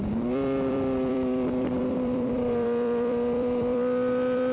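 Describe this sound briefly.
2005 Yamaha R1's inline-four engine at high revs with heavy wind rush.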